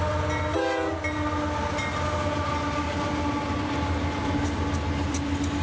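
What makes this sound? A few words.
freight train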